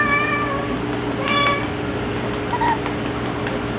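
Black kitten meowing in a high voice: one drawn-out meow of about a second, a shorter meow about one and a half seconds in, and a faint brief chirp near three seconds.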